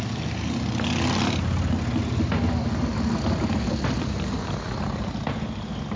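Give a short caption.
Fireworks display.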